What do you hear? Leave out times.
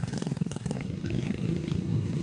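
Engines of racing ride-on lawn mowers running and revving as they pass, pitch rising and falling.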